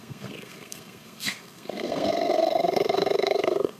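Male Maine Coon cat purring loudly. After a pause of almost two seconds, one long purr on a single breath starts about two seconds in, rising in pitch at its start, and stops just before the end.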